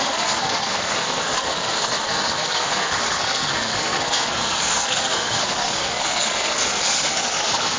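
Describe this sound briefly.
Steady roar of a debris-laden floodwater surge sweeping buildings away: rushing water with timber and roofing grinding and cracking as houses are pushed along.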